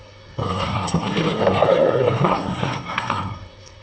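A ladle stirring thick chicken curry in a metal pot: wet sloshing of the gravy with a few sharp clinks of the ladle on the pot. It starts about half a second in and stops shortly before the end.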